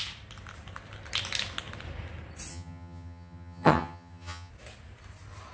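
Aerosol spray-paint can hissing in a short burst, followed by a few light clicks and one sharp knock about three and a half seconds in.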